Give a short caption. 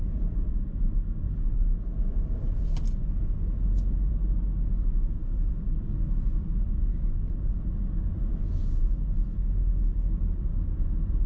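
Steady low road and engine rumble heard inside a car's cabin while driving.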